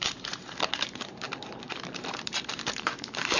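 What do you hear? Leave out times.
Foil wrapper of a 2014 Topps Gypsy Queen baseball card pack being torn open and crinkled by hand.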